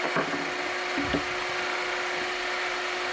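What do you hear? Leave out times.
Electric saw motor running at a steady speed.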